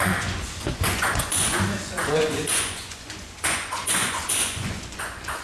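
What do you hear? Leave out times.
Celluloid table tennis ball bouncing, an irregular string of sharp clicks, among people talking.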